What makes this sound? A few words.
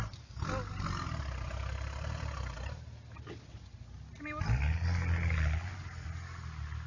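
4WD engine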